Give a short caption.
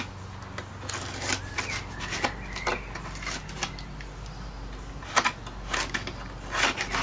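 Scalpel blade cutting and scoring through the thin wood veneer of a balsa model-aircraft wing: a run of short, irregular scratchy clicks and scrapes.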